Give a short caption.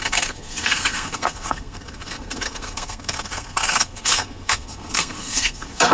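Scissors cutting along a fold in a sheet of paper: a run of faint, irregular snips.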